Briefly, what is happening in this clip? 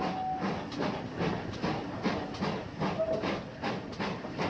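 Steam locomotive, a GWR Manor-class 4-6-0, working hard as it pulls away: sharp exhaust beats over a steady steam hiss, the beats coming faster and closer together as the train gathers speed.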